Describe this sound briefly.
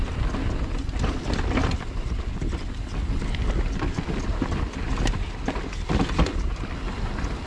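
Mountain bike ridden down a rough dirt trail. Wind rushes steadily over the microphone, with the bike's rattle and clatter over rocks and roots and several sharp knocks along the way.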